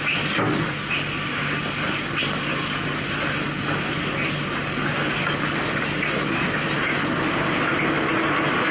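Vintage motorcycle engine running steadily with a low, even beat and some mechanical clicking, getting a little louder in the second half.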